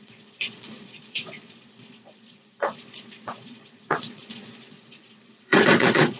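A spoon stirring and scraping in a skillet of simmering tomato sauce: scattered soft clicks and scrapes, then a burst of quick, louder strokes near the end.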